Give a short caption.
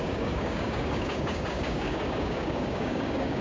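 Freight train of boxcars and tank cars rolling past close by: a loud, steady rumble of steel wheels on the rails with clacking as the wheels pass over the track.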